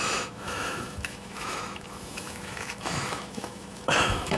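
A knife carving through a baked ham along the bone, heard as faint, soft cutting strokes. A louder short sound comes about three and a half seconds in.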